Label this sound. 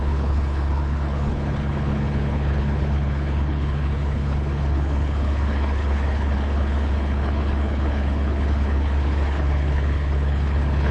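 truck engine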